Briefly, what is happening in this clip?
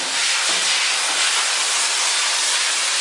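Compressed-air spray gun hissing steadily as it sprays primer onto the bare sheet-metal floor of a car's trunk.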